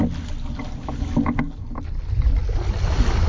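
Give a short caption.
Wind rumbling over the microphone and water splashing and slapping against the hull of a small sailing dinghy under way, with scattered sharp splashes.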